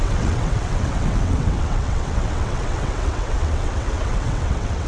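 Ocean surf breaking and washing over a rocky reef shelf, a steady rushing wash, with wind rumbling on the microphone.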